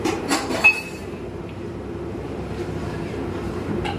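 Steel kitchen pots and utensils clattering: three quick knocks in the first second, the last one ringing briefly like metal, and another knock near the end, over a steady low hum.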